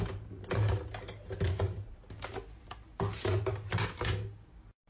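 Hand-cranked Alécia Davies A5 die-cutting and embossing machine turning, drawing the cutting plates with a steel die and printed paper through its rollers: an irregular run of clicks and knocks over a low hum, stopping about four and a half seconds in.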